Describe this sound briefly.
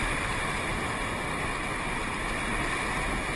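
Steady rush of whitewater rapids heard from a raft on the river.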